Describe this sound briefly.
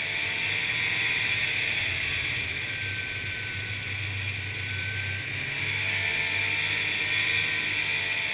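Polaris Indy snowmobile's two-stroke engine running at trail speed while riding. Its pitch rises and falls as the throttle changes, over a steady hiss from the moving sled.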